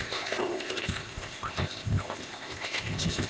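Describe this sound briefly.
Bicycle rattling and ticking over a rough dirt path while being ridden, with irregular low thumps from bumps and air on the handlebar-mounted microphone.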